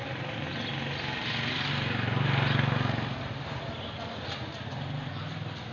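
A motor engine passing out of sight, its low steady hum growing louder to a peak about halfway through and then fading.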